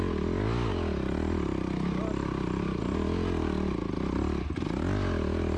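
Old Honda enduro motorcycle engine running and revving up and down repeatedly as the bike pulls away along a rough trail.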